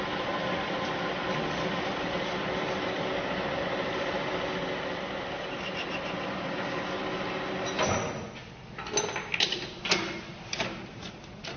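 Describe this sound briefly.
Engine lathe running steadily with several fixed tones while the tool turns a metal chuck jaw.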